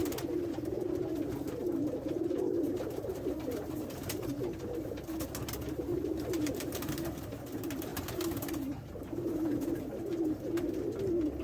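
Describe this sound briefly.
A flock of Pakistani high flyer pigeons cooing together in a small wooden loft: a continuous, overlapping low cooing chorus. It is broken now and then by short sharp wing flaps as birds take off and land on the perches.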